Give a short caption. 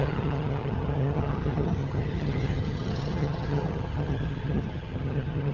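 A procession of Honda Gold Wing touring motorcycles riding slowly past in a long line, a steady drone of many engines with a continuous hum.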